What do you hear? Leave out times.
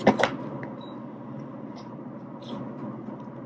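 Close hand-handling noise of waxed sail twine being wrapped onto three-strand rope.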